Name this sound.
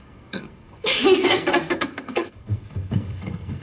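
burp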